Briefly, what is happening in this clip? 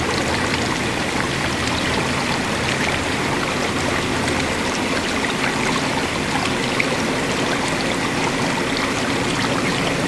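Diesel freight locomotives of an approaching empty coal train, a steady distant low engine drone under an even hiss.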